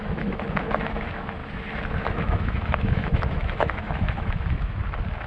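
Mountain bike riding on a rough trail: steady tyre noise with frequent sharp clicks and rattles, and wind buffeting the microphone.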